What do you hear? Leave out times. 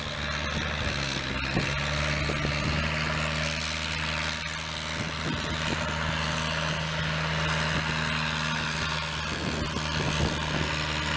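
Massey Ferguson tractor's diesel engine running hard under heavy load as it drags a weight-transfer pulling sled.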